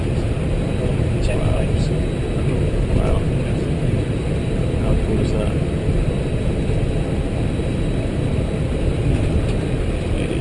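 Steady low rumble in the cockpit of an Airbus A320 taxiing on the ground, with a faint thin high tone running through it.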